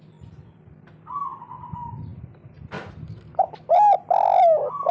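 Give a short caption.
Spotted dove cooing in the local 'kuk 3' style: two phrases, each a quick run of about six hollow, arching coo notes.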